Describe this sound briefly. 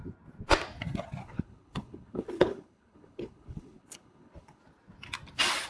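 A run of sharp clicks and knocks of tools against an aluminium window frame.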